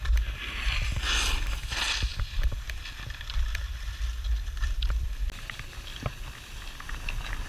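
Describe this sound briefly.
Wind noise on an action camera's microphone during a fast ski-slope descent, with the hiss and scrape of edges sliding over snow.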